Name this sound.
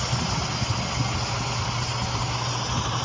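bus engine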